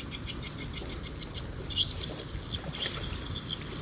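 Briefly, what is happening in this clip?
Small birds chirping in quick, repeated runs of short high notes.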